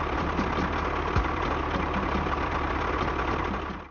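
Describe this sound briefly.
Tractor engine idling steadily with a knocking chug.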